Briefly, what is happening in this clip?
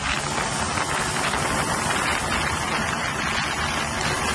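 Engine of an open aluminium river boat running steadily under way, a constant low hum. Wind buffets the microphone over it.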